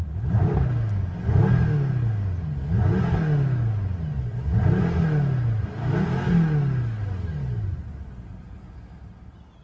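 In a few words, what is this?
car engine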